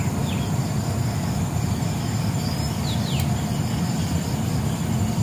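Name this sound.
insects and birds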